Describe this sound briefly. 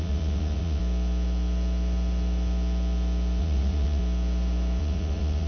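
Steady electrical mains hum: a low, unbroken buzz with a stack of overtones, holding the same level throughout.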